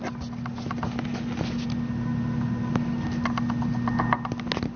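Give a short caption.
Dwarf hamster moving in paper bedding and nibbling food.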